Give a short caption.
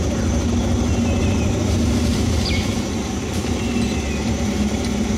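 Small boat's outboard motor running steadily at low revs, with a few faint high chirps over it.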